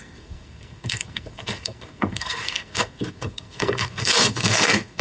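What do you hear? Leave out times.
Green painter's tape being pulled off its roll in several short rasping stretches and pressed down along wooden edges to mask them, with small knocks and handling clicks in between.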